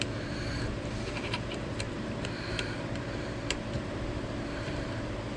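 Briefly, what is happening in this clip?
Steady machine hum in the room, with scattered small clicks and light handling noises from tiny pins and thin wooden planks being fitted to a model boat hull.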